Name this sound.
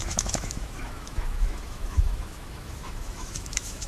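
dog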